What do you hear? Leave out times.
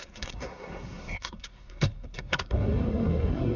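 A run of sharp clicks and knocks.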